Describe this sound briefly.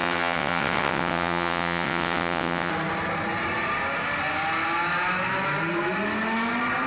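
Supercar engines accelerating hard through the gears, the pitch climbing and dropping back at each upshift several times over, echoing in the tunnel.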